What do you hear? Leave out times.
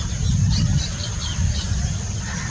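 Baya weavers chirping: many short, quick high chirps, in clusters.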